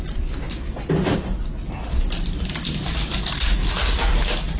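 Foil trading-card pack crinkling and rustling as it is torn open by hand, loudest in the second half. A soft knock comes about a second in.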